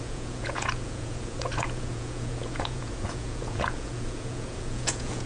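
Drinking from a plastic water bottle: soft swallowing gulps, one roughly every second, over a low steady hum.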